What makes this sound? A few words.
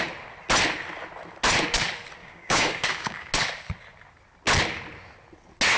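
rifle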